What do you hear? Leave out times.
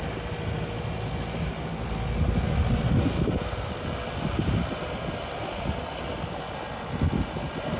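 Yanmar EF725T tractor's diesel engine running steadily while working a field with a plow, with a few short knocks along the way.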